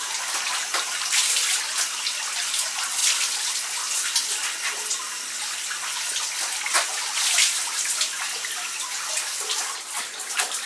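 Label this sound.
running water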